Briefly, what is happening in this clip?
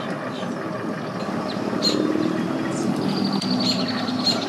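Birds chirping and calling.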